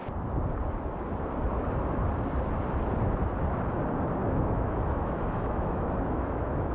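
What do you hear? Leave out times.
River rapids rushing close to a kayak-mounted microphone, with wind buffeting the mic.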